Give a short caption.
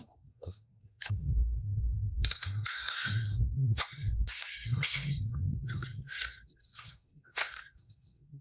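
Hands squeezing and stretching soft slime and clay, giving a run of sharp clicking pops.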